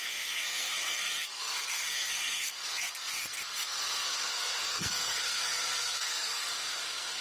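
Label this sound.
angle grinder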